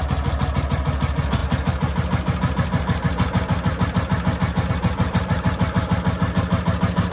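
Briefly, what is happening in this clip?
1952 Landini L35 hot-bulb tractor's single-cylinder two-stroke engine idling with a slow, steady, even beat.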